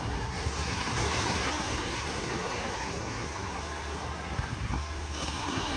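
Small waves washing onto a sandy shore, a steady hiss of surf that swells and eases, with wind rumbling on the microphone.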